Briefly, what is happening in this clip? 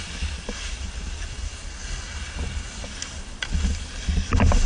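Wind buffeting an action camera's microphone while skiing downhill, with skis scraping over hard-packed snow.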